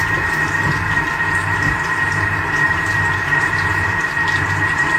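Thermomix running at low speed while heating at 98 °C: a steady hum with a thin, constant high whine and a low rumble that swells and dips.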